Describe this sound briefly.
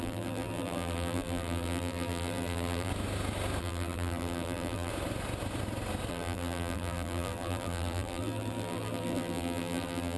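Suzuki DR650's single-cylinder four-stroke engine running under way on a dirt trail. The engine note is steady and loud, swelling a little with the throttle a few times.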